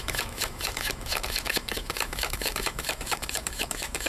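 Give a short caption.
A tarot deck shuffled overhand from one hand to the other.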